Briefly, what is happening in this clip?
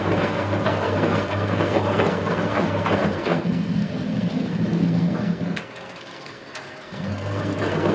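1964 Miele Automatic 416 washing machine.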